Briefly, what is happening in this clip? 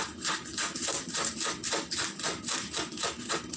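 Chef's knife chopping green onions on a wooden cutting board.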